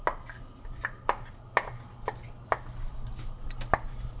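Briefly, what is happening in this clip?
Thick pomegranate and walnut stew coming back to the boil in a pot.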